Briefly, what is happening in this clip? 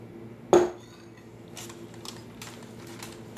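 Bowl-and-spoon clinks as a spice marinade is scraped out onto meat in a foil-lined tray.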